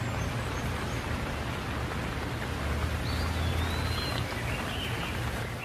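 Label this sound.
bird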